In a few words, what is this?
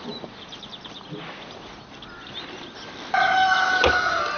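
rooster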